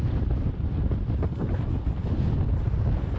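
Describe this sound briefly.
Wind buffeting the camera's microphone during a fast road-bike descent.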